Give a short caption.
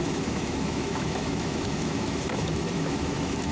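Scattered clicks and light knocks of wiring and plastic parts being handled and tucked away, over a steady low hum.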